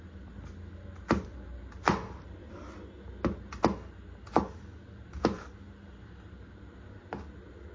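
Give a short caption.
Cleaver-style kitchen knife chopping a green bell pepper on a wooden cutting board.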